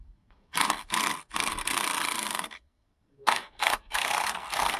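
Power drill driving screws into timber in about six short bursts, the longest about a second and a half, each starting and stopping abruptly.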